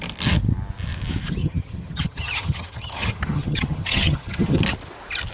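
A blue plastic calf sled shoved and scraped about by a Dexter cow's nose and mouth, giving a run of irregular rubbing and scraping noises, with the loudest bursts about a third of the way in and again past the middle.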